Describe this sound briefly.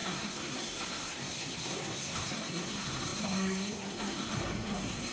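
Vertical hydraulic briquetting press for iron chips running: a steady loud machine noise of hydraulic hum and high hiss.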